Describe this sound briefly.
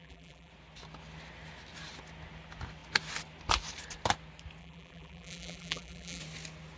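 Plastic Blu-ray cases being handled.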